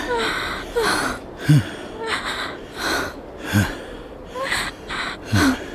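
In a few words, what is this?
woman gasping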